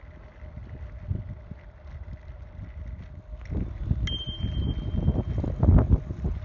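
A bicycle bell rung once about three and a half seconds in, its clear ding dying away over about a second. Beneath it runs a low rumble of wind on the microphone and riding noise, growing louder in the second half.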